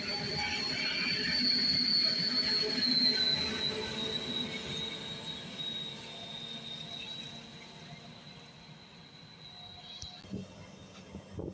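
Passenger coaches rolling past on the track with a high, steady wheel squeal that drops slightly in pitch and fades as the train draws away, cutting off about ten seconds in. A few sharp knocks follow near the end.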